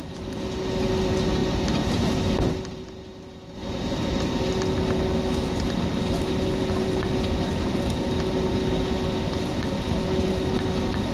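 Airliner cabin noise while taxiing: a steady rumble with a constant hum. A sharp knock about two and a half seconds in is followed by a brief quieter stretch, and a few light clicks come later.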